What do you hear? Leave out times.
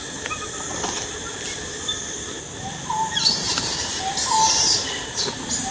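Forest ambience: high-pitched insect buzzing that swells and fades in bursts.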